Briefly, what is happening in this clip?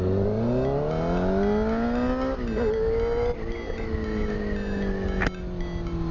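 Kawasaki ZX-6R inline-four engine pulling away and accelerating, its pitch rising and falling several times.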